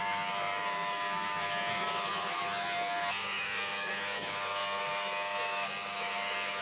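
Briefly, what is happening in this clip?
Corded WAHL electric pet clipper buzzing steadily as it shaves a small dog's long coat, its tone shifting a little a few times as the blades work through the fur.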